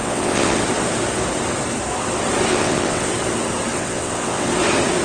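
Concept2 indoor rowing machine's air-resistance flywheel whooshing, swelling with each drive stroke about every two seconds.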